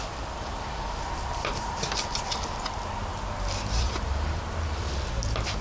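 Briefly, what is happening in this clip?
Knife slicing grilled steak on a wooden cutting board, the blade knocking sharply against the board now and then, about a dozen taps in all.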